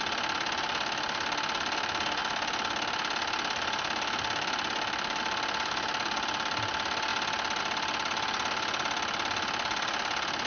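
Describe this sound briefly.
Film projector running with a steady mechanical whir.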